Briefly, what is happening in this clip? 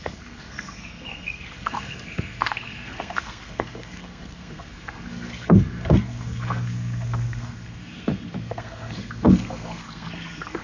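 Plastic sit-on-top kayak being paddled on calm water: small splashes and drips from the paddle.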